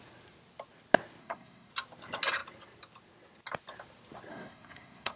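Scattered small clicks and light rustling of a folding pocket knife being worked at the wiring to cut an inverter cooling-fan lead, with one sharp click about half a second in.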